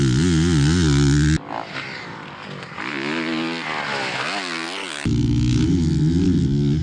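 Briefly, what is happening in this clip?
2018 Honda CRF450R's single-cylinder four-stroke engine revving hard and falling off over and over as the bike is ridden on a motocross track. The sound changes abruptly several times, with thinner, quieter stretches where the bike is farther off.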